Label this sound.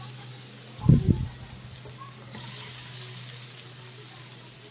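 frying food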